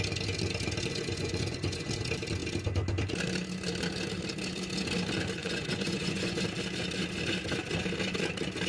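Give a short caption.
A gouge cuts a spinning maple burl blank on a Rikon wood lathe: a dense, rough scraping over the lathe motor's hum.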